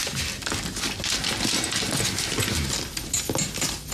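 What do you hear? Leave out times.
Handling noises from a telephone cord and a leather handbag: scattered rustles and sharp clicks as the cord is pulled and the bag is worked.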